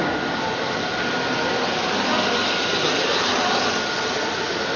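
H0-scale ROCO model trains running on the layout: a steady whir and rumble of the small locomotive motors and wheels on the track, with a faint steady high whine, over the hubbub of a busy hall.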